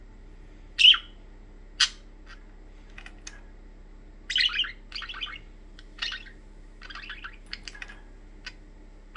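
Pet budgerigars chirping in short calls. The loudest comes about half a second in, and there is a quick run of chattering chirps around the middle.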